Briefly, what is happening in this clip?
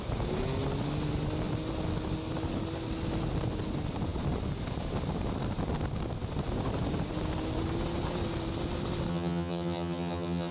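Can-Am Maverick X3 side-by-side's three-cylinder engine running at speed, its pitch dropping and climbing back several times as the throttle is eased and reapplied, over steady wind and tyre noise.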